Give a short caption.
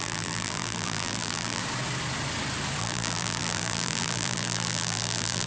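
British Rail Class 20 diesel locomotive working hard.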